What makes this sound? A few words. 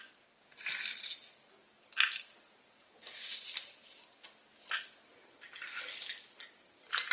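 pouring water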